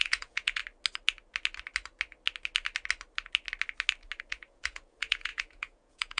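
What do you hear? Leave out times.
Ginkgo65 mechanical keyboard with linear switches being typed on fast and continuously, a dense run of crisp key clacks.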